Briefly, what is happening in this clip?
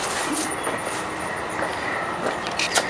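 Outdoor garden ambience: a few short, high bird chirps over a faint, steady insect tone.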